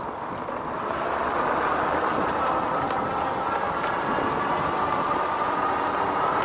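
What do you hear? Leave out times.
Rad Power Bikes RadRover's electric rear hub motor whining as the e-bike pulls away and picks up speed.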